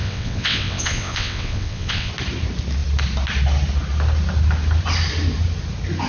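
Table tennis ball being bounced before a serve, a series of light, irregularly spaced clicks, with a low steady hum of the hall underneath.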